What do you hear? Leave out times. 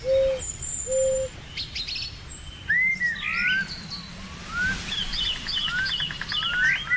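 Birds chirping, with many quick, high rising and falling calls throughout.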